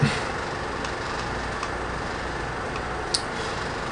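Room tone: a steady low hum with hiss, broken by a brief soft sound just after the start and a single faint click a little over three seconds in.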